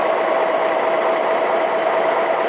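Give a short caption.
Ride noise inside a MAN NG 313 articulated city bus: the engine and running gear make a steady noise with a steady mid-pitched tone.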